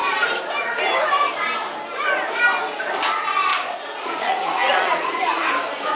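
Young children's voices in a busy play area: overlapping high-pitched babble, calls and chatter with no clear words. Two brief sharp clicks sound about half a second apart just after the midpoint.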